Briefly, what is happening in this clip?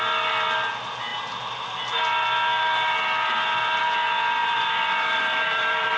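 Sound-equipped model diesel passenger locomotive sounding its multi-tone horn.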